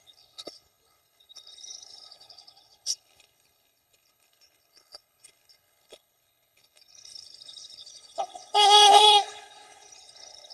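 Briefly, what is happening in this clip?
Swans calling on the water.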